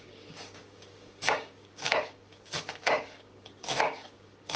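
Kitchen knife slicing an onion into thick strips on a cutting board: about six unhurried cuts, each ending in a knock of the blade on the board, starting about one and a half seconds in.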